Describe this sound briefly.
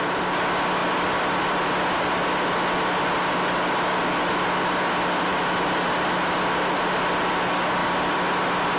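Old Meadows circular sawmill running, its large circular blade spinning on a belt drive: a loud, even drone with a steady hum that does not change.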